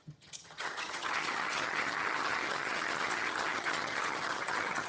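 Audience applauding: a round of clapping that builds up over the first second or so, holds steady, then dies away near the end.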